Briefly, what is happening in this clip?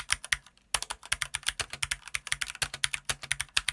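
Stock Eyooso K-620 hot-swap TKL mechanical keyboard with Outemu Red linear switches and stock PBT OEM-profile keycaps, typed on steadily. A quick run of separate key presses comes first.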